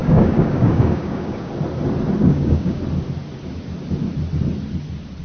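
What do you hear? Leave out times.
Thunder crashes in suddenly and rolls in several swells over a hiss of rain.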